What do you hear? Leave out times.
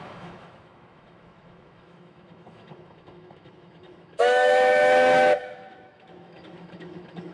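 Steam whistle of a narrow-gauge steam locomotive, most likely Baldwin 608.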